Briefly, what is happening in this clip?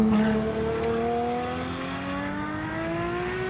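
Ferrari F12tdf's naturally aspirated V12 accelerating hard.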